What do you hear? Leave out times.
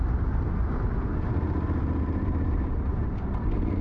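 Motorcycle engine running at road speed with wind noise over the microphone.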